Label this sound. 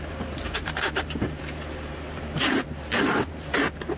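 packing tape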